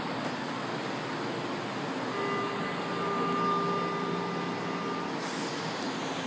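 São Paulo Metro train standing at a station platform, its running noise steady; about two seconds in, a steady tone sounds for about three seconds, then stops.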